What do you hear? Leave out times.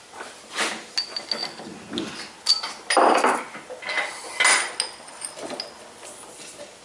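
Scattered metal clinks and knocks as a steel spacer and bolt are handled and clamped in a bench vice.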